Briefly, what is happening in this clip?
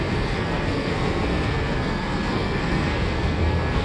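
Road traffic of heavy container trucks.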